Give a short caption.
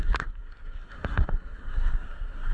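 Wind buffeting the microphone of a camera on a mountain bike riding over a gravel track, with the tyres crunching on loose stones and frequent knocks and rattles as the bike jolts over bumps.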